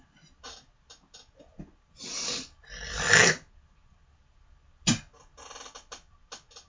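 A person breathing out hard twice, the second breath longer and louder. A sharp click follows about a second and a half later, then a few faint crackles.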